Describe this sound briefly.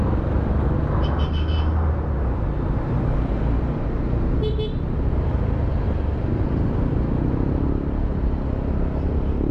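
Motorcycle riding on a road among traffic: steady engine and road noise.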